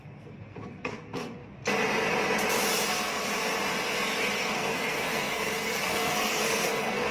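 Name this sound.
drill press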